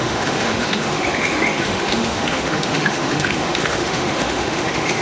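Steady, faint trickling water-like noise, with many small scattered clicks and a few short high chirps.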